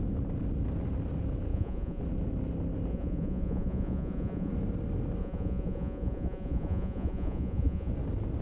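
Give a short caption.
Yamaha MT-07's parallel-twin engine running at a steady cruising speed, its note holding level throughout.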